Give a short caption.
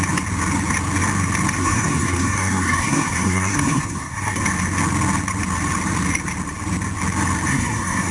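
ATV engine running steadily under way, heard from on board the quad.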